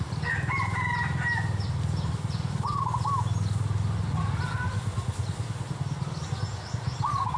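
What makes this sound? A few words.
rooster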